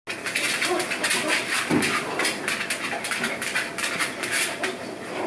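Three-week-old puppies moving about on a blanket: a steady run of faint ticking and scrabbling, with a soft puppy whimper about half a second in.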